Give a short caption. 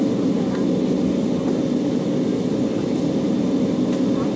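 Cabin noise inside an Embraer 195 airliner as it taxis: a steady hum of the idling turbofan engines and cabin air, with a few faint clicks.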